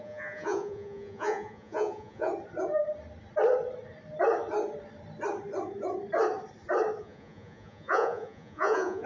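Dog barking repeatedly in a long, uneven run of short barks, about two a second.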